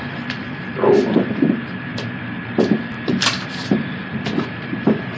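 Someone moving about off-camera, fetching certificates: scattered clicks, knocks and rustles of things being handled, the sharpest about halfway through, over a faint steady high-pitched whine.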